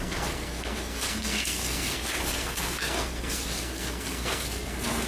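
Paper handouts rustling and crinkling as sheets are passed out and handled, a string of short scattered rustles over a steady low room hum.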